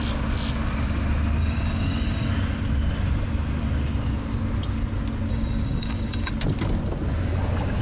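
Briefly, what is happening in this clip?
Outboard motor of a StarCraft SVX-171 deck boat running at low speed while docking, the throttle worked up and down.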